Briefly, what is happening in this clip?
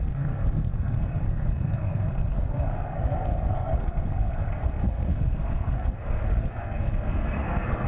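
Boeing 737 jetliner's twin turbofan engines at takeoff thrust: a loud, steady jet rumble as it climbs out.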